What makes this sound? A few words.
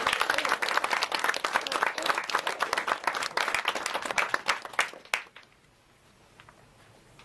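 audience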